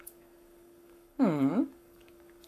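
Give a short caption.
A person tasting hot herbal tea from a glass mug: a few small sip and lip-smack sounds.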